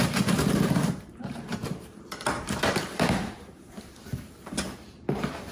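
Packing tape on a cardboard box being slit along the seam, a scratchy tearing scrape in the first second, then the cardboard flaps pulled open and handled, with several sharp knocks.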